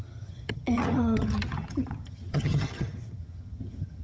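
A short wordless voiced sound about a second in, then one loud hard knock about two and a half seconds in, with a few light handling clicks around it.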